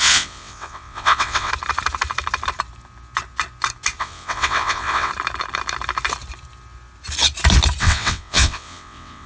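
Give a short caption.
Damaged grid heater plate from a Cummins 6.7L diesel being jiggled by hand, its loose terminal and bolt rattling and clicking in short bursts.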